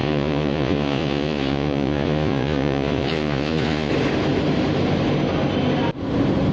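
Industrial laundry machinery running with a steady, even drone. The sound drops out sharply for a moment about five and a half seconds in and comes straight back.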